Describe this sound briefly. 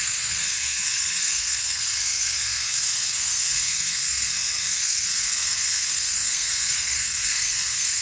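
Hand-held plasma cutter cutting through 20 mm mild steel plate: the arc and air jet make a steady, unbroken hiss.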